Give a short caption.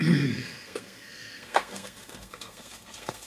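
Plastic shrink wrap being torn off a cardboard trading-card hobby box and crinkling in the hands, in scattered rustling bursts.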